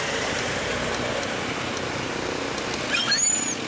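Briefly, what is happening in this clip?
Steady street traffic noise from vehicles.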